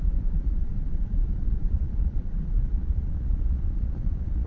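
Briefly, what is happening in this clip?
A car driving, with a steady low rumble of engine and road noise that swells and eases slightly.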